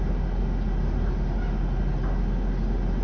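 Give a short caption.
KiHa 100 diesel railcar running along the line, its engine a steady drone with faint clicks from the wheels over the track.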